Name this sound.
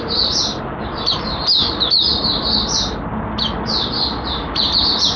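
white-eye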